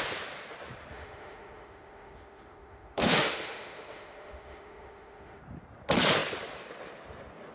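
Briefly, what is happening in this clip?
AR-15 rifle chambered in 6.8 mm fired in single, unhurried shots.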